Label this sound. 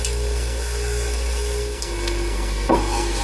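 spoon stirring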